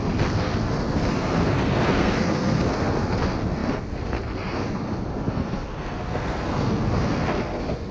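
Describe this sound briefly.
Wind rushing over an action camera's microphone during a ski descent, mixed with the hiss of skis sliding over snow.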